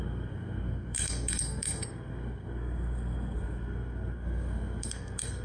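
Kitchenware clinking: two sets of three quick, bright clicks with a short ring, about a second in and again about four and a half seconds in, over a faint steady hum.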